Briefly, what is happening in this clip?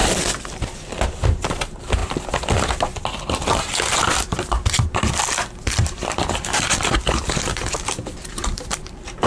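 Plastic wrappers of Panini Hoops basketball card packs being torn open and crinkled, with cards rustling as they are handled.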